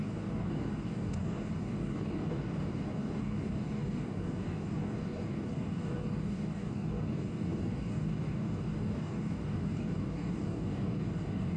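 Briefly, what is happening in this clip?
Steady cabin roar of a Boeing 737-800 on approach: its CFM56-7B turbofan engines and the airflow past the fuselage, with a steady mid-pitched tone running through it.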